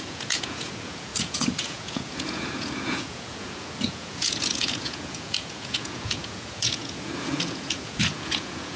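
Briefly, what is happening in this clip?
Scattered small plastic clicks and ticks, with soft handling rustle, from a Transformers Generations Voyager Class Springer figure being handled and its helicopter-mode parts adjusted by hand.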